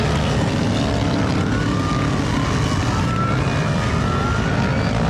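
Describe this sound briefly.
Motocross dirt bike engines revving and shifting as the bikes race around the track, with pitch rising and falling repeatedly.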